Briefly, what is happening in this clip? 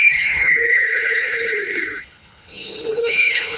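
Recorded dinosaur roars played from a life-size model dinosaur's loudspeaker: three long, loud growling calls.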